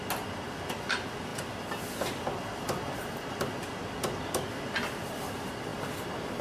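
Irregular sharp knocks and clinks of a cleaver and metal utensils on a thick wooden chopping block, over a steady hum of street traffic.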